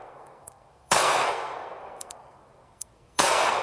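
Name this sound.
pistol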